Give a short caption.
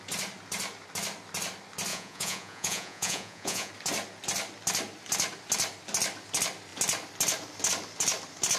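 Automatic horizontal labeling machine running: a few scattered clicks.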